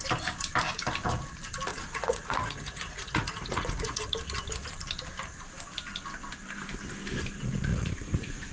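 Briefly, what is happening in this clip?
Cooking oil poured in a steady thin stream from a large plastic jug into an aluminium pot, splashing into the oil already in it, with many small irregular clicks.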